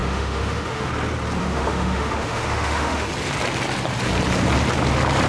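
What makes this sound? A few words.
pickup truck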